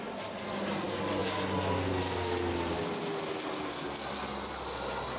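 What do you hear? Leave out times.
A Hawker Siddeley Andover C1's twin Rolls-Royce Dart turboprops pass low overhead: a high turbine whine over a low propeller drone.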